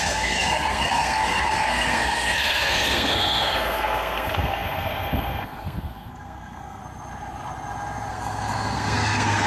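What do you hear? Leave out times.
Three express passenger trains passing at speed, one after another. Each pass is a rush of wheel and rail noise that swells and fades.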